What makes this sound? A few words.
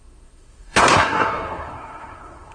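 shotgun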